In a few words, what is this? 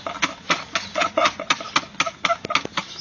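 laughter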